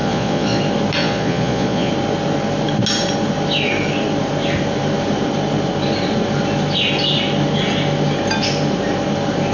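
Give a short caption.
Metal spoons clinking and scraping against ceramic bowls and plates as food is dished out: a scatter of separate short clinks and knocks.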